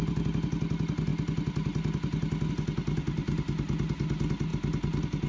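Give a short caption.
A freshly rebuilt 1981 Yamaha XV750 Special's air-cooled V-twin, started for the first time.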